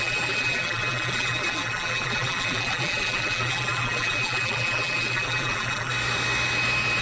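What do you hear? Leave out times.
Heat gun running steadily, blowing hot air with a constant high whine over the rush of air, used to remelt the frosted top of a soy candle.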